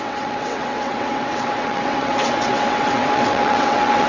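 Steady whirring hum of running shop machinery with a constant whine, and a few faint scratches as chips are brushed off an aluminium workpiece.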